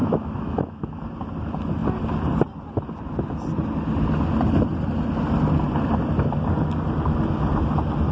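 Wind buffeting the microphone over the low rumble of a car, recorded at an open car window, with a few knocks. No siren tone stands out above the wind noise.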